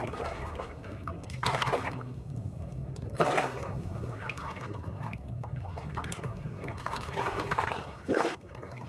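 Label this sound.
water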